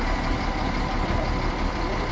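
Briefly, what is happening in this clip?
Wheel loader's diesel engine running steadily at a concrete batching plant.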